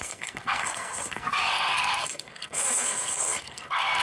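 Close-mic breathy whispering in bursts of about a second each, with no clear pitch.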